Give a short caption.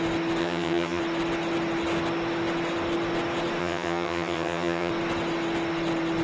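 Multiplex Easystar RC plane's electric motor and propeller running steadily, heard from on board over a steady rush of noise.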